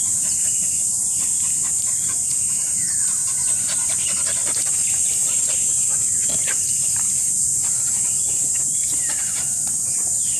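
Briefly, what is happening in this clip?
Steady high-pitched drone of insects.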